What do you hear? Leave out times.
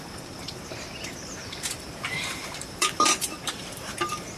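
Metal spoon clinking against a steel cooking pot and plates as rice is served.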